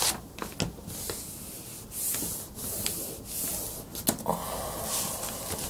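A sheet of A4 paper being folded and creased by hand on a tabletop: palms and fingers slide along the fold in several rubbing, rustling strokes, with a few light taps and crinkles.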